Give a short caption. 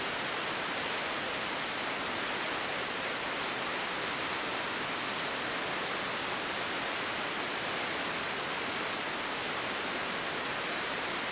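Crystal River white water pouring over the falls, a steady, unbroken rush.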